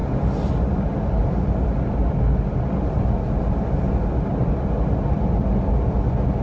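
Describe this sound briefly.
Steady road and engine rumble heard inside a car driving on a wet road.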